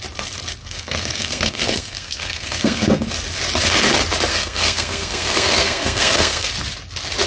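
Plastic mailer bag being torn open and crinkled by hand: steady rustling and crinkling, with several louder rips along the way.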